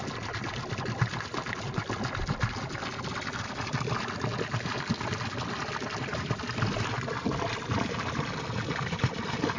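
Water pouring and splashing steadily from the outlet of a poly pipe into a dam, with air bubbles coming out as the pipe is primed to start a siphon.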